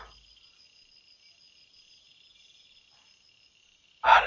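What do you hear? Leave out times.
Night insects chirping steadily and faintly in a high, pulsing chorus.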